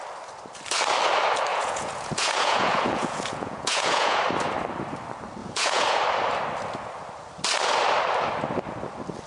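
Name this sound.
gunshot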